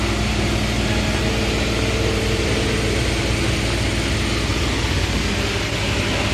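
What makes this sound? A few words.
machine hum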